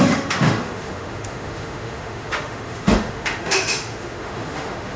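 Steel saucepans clattering and knocking against the cast grates of a gas range as they are handled and shifted, in scattered knocks, the loudest with a dull thud about three seconds in. A steady hum runs underneath.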